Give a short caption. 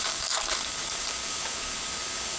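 Foil wrapper of a baseball card pack crinkling and tearing as it is opened by hand.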